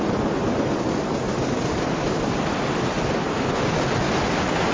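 A steady rushing noise with no distinct tones or beats, swelling slightly about halfway through.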